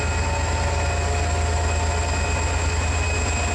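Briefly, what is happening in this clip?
Diesel-electric locomotive (EMD GT22HW-2) with passenger coaches: a steady low engine hum under several steady high whines.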